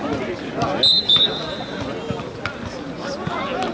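Referee's whistle blown twice in quick succession, two short shrill blasts about a second in.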